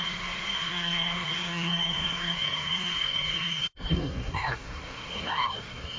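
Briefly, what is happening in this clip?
Electric orbital sander running steadily against a fibreglass boat hull, rubbing down the gel coat: a high steady whine over a low hum.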